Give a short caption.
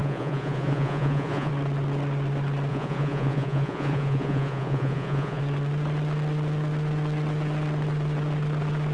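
Brushless electric motor and propeller of an RC model Cessna 182 running at steady cruise throttle, heard loud and close from a phone mounted on the airframe.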